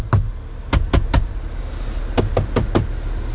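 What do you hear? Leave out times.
2023 Chevrolet Tahoe Premier on the move, heard from the driver's seat: a steady low drone of road and engine noise.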